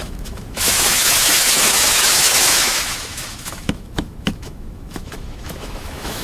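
Rustling of undergrowth and leaves as people move through brush: a loud, dense rustle lasting about two seconds, then a few sharp separate clicks and steps a little later.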